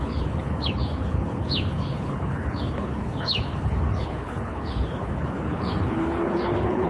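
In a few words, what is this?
bird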